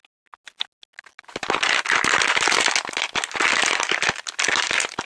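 Thin plastic bootie of a foot-peel mask crinkling as hands fasten it around the ankle with an adhesive tab, starting about one and a half seconds in and going on in uneven spells.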